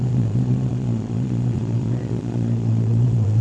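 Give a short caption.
Airliner cabin noise in flight.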